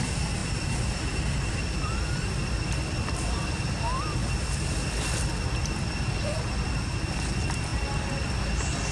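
Outdoor ambience: a steady low rumble with a thin, steady high whine above it, and a few short, faint chirps about one and a half and three and a half seconds in.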